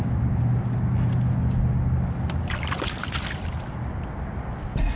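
A small spotted bass splashing at the surface as it is hauled out of the water, a quick cluster of splashes about three seconds in, over a low steady hum. One thump near the end.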